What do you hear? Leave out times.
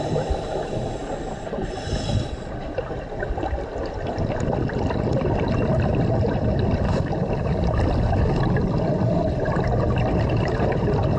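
Scuba regulator breathing heard underwater: exhaled bubbles rumbling and gurgling in slow surges.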